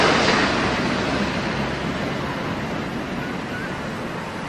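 Twin-engine jet airliner passing low on its landing approach, its engine noise a rushing hiss that fades steadily as it goes by.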